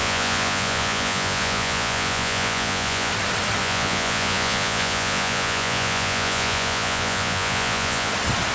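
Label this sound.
rain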